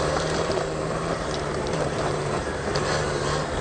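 Small 50cc quad's engine running steadily as it is ridden over hard, cracked dirt, its hum dipping briefly a couple of times, with scattered clicks and rattles from the beat-up machine.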